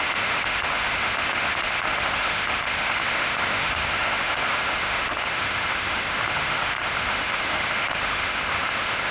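Loudspeaker of an amplified nerve recording from a locust's nerve cord, giving a steady hiss with a few sharp clicks scattered through it. This is the resting state: no large nerve impulses, as the eye is not being stimulated.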